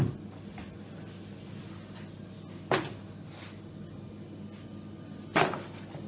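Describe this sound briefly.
Hands handling thin sheets of rolled dough on a large wooden board, and a thin wooden rolling stick knocking against the board.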